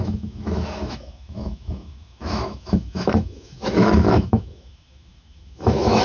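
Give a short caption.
Old cast-iron meat grinder being handled and worked by hand.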